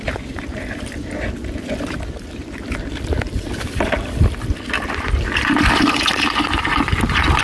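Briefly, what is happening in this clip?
Hands splashing and sloshing in shallow muddy water while feeling for crabs.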